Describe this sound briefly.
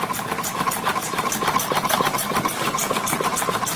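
Homemade Stirling engine prototype running.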